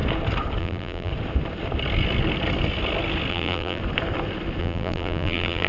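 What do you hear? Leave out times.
Mountain bike coasting down dry dirt singletrack: the rear hub's freewheel ratchet clicks in spells over the rattle of the bike and the rumble of the tyres on dirt.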